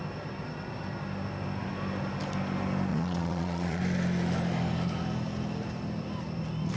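A motor vehicle passing close on the road: its engine hum grows louder to a peak about halfway through, then fades away. A few sharp clicks are heard along with it.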